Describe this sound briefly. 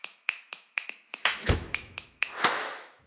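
A quick, uneven run of sharp clicks and taps.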